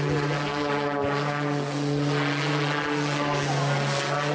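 Electric Extra 330 aerobatic model plane's motor and variable-pitch propeller running at high power, a steady, loud pitched tone with an air rush that swells about halfway through.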